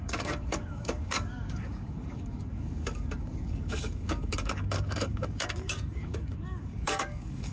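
Irregular sharp clicks and metallic clanks from a portable gas stove as a new gas canister is fitted, the loudest a little before six seconds in and again about seven seconds in. Faint voices sound in the background.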